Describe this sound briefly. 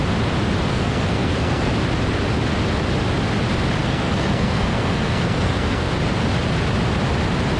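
Grumman Tiger light single-engine plane in flight, picked up by a camera mounted outside on the tie-down ring: a loud, steady rush of slipstream wind with the engine and propeller droning underneath, heaviest in the deep end.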